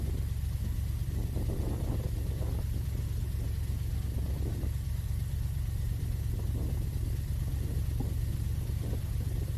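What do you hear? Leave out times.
Airboat engine and caged propeller running at a steady low throttle.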